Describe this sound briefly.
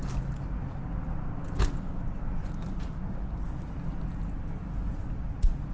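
Knife and iguana carcass handled on a wooden cutting board.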